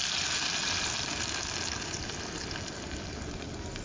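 Blended chili, onion and garlic paste sizzling hard in hot oil in a camping pot, the loud sizzle slowly easing off as the paste goes in.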